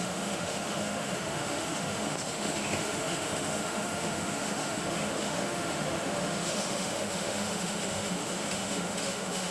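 Kitchen chimney (range hood) exhaust fan running steadily, an even loud whoosh with a faint hum, over cumin seeds sizzling lightly in hot ghee in a wok. A short knock near the end.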